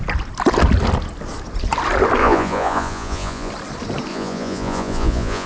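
Water sloshing and lapping against a kayak hull while wind buffets the microphone, with a few short knocks and splashes.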